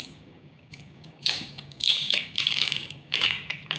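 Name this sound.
foil lid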